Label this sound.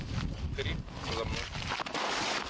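footsteps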